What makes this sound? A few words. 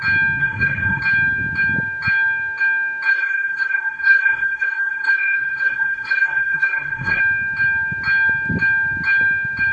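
crossing bell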